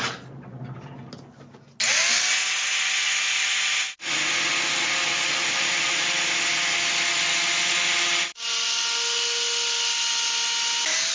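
Small electric angle grinder with a thin cutting disc cutting lengthwise into a PVC pipe: a steady motor whine over a harsh hiss. It starts about one and a half seconds in with the whine rising as the disc spins up, stops short twice, and rises again once near the end. Before it starts there are a few light handling knocks.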